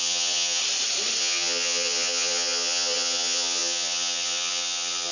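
Water poured into a hot iron kadai of fried chopped bitter orange, hissing and sizzling steadily as it hits the hot oil, slowly easing off toward the end.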